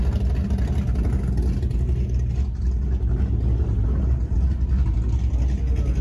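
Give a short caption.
A car engine idling with a loud, steady low rumble.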